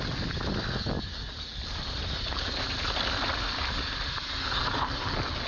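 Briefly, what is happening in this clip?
Wind buffeting the microphone and a mountain bike running fast down a dirt trail, with many short knocks and rattles from the bike throughout.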